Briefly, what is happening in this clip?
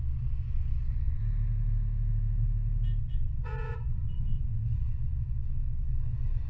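Low, steady rumble of a car's engine and road noise heard from inside the cabin.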